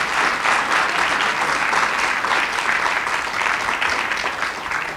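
Congregation applauding, a steady patter of many hands clapping that dies away near the end.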